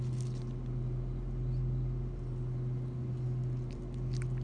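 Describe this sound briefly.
Orange-and-white cat brushing against the phone: soft scattered scrapes and clicks of fur close to the microphone over a steady low hum.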